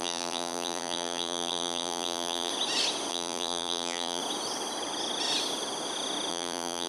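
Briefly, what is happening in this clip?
Steady chorus of insects buzzing and trilling in several high-pitched layers, with a few brief bird chirps scattered through.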